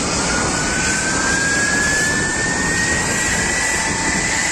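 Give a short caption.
Antonov An-124's four Progress D-18T turbofan engines running as the aircraft taxis.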